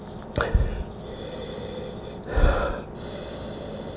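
A man sniffing white wine from a stemmed glass: one short, noisy sniff about two and a half seconds in, after a light tap near the start.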